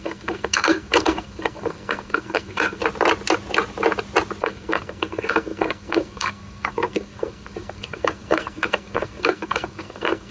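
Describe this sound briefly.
Screwdriver turning screws in a hoverboard's plastic shell.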